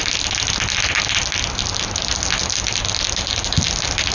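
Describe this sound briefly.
Steady rain falling, a dense patter of many small drops.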